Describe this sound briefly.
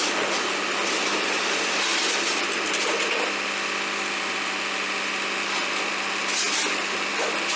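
Volvo lorry's diesel engine running steadily to drive its lorry-mounted crane, with a steady whine. Several sharp clanks and knocks stand out over it.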